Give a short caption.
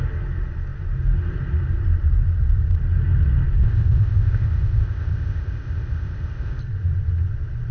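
Vehicle driving along a snow-packed road.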